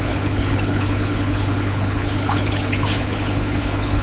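Steady low electrical hum of aquarium equipment, with faint water trickling and splashing in an open, shallow planted aquarium tank and a few light ticks.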